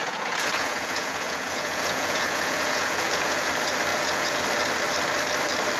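Metal milling machine running, with a sharp clunk about half a second in; then its table drive runs the table back with a low pulsing hum and rapid light ticking, which stops shortly before the end.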